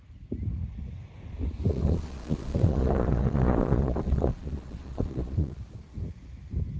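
Wind buffeting the phone's microphone over the surf, with a wave breaking on a stony beach and swelling loudest around the middle, then easing off before another surge near the end.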